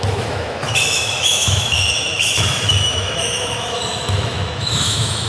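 A basketball being dribbled on a hardwood gym floor, a dull bounce about twice a second, with sneakers squeaking on the court during play.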